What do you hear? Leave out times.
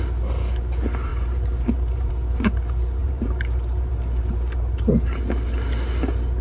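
Small crinkles and soft clicks of a ration wet nap's packet being opened by hand and the moist towelette pulled out and unfolded, over a steady low hum.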